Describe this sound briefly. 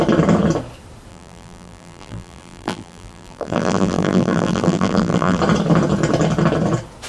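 Hookah water base bubbling as air is drawn through the hose.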